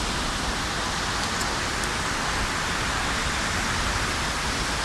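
Steady rushing of the Gegsky waterfall: a dense, even hiss of falling water with no breaks.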